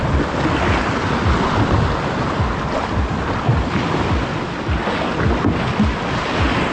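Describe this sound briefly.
Wind buffeting the microphone in uneven low gusts over the wash of sea water around a kayak.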